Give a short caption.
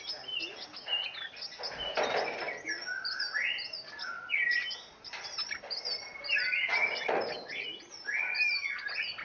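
A mixed flock of caged songbirds chirping and singing at once: overlapping chirps, whistles and trills with no break.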